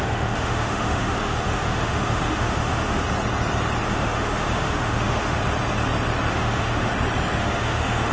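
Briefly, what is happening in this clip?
Combine harvester's diesel engine running steadily at working speed while its unloading auger pours threshed rice into a truck bed; a loud, even machine noise throughout.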